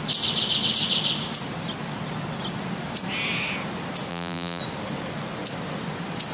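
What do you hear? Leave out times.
Looped birdsong track.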